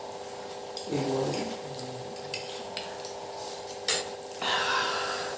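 Forks scraping and clinking on plates of noodles, over a steady background hum. About a second in there is a short hummed vocal sound, and just past the middle a click followed by a brief hiss.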